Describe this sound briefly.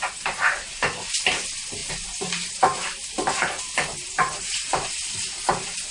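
Diced onion sizzling in hot olive oil in a frying pan. A wooden spatula scrapes and knocks against the pan in quick, irregular strokes as the onion is stirred.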